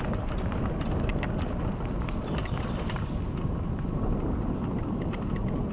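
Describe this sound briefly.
Bicycle being ridden, with wind rushing over the microphone as a steady low rumble and many short clicks and rattles scattered throughout.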